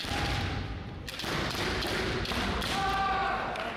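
A kendo exchange: the fighters' shouted kiai over a rapid run of knocks from stamping footwork on a wooden hall floor and bamboo shinai strikes. The sound comes in suddenly about a quarter-second in, dips briefly past the first second, then carries on.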